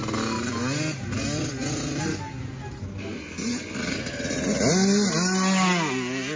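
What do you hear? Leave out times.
Dirt bike engines revving up and down as the riders accelerate along the track.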